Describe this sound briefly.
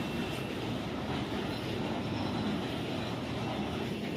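Freight train passing close by.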